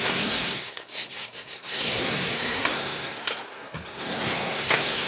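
Paint roller on an extension pole rolling wet paint up and down a wall: an even rubbing noise in three long strokes, with short gaps and a few light clicks between them.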